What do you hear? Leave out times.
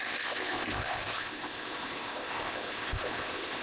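Steady rushing of running water, like a stream.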